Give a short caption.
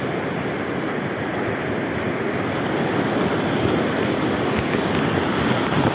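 Surf washing over a rocky reef shoreline in a steady hiss, with wind on the microphone.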